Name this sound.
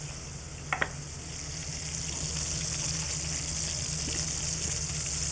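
frying food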